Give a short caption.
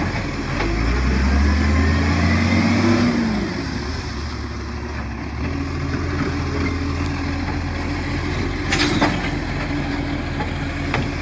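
Side-loading garbage truck running.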